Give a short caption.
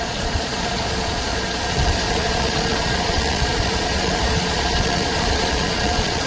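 Discharge water from a micro hydro turbine pouring out of the pipe outlet into a stream: a steady rush under a steady hum.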